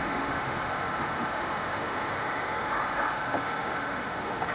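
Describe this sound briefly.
Electric tattoo machine buzzing steadily as its needle inks the skin of a forearm.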